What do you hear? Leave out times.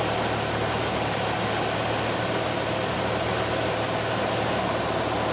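Light single-engine airplane's piston engine and propeller droning steadily in cruise, heard from inside the cockpit with a constant rush of air noise.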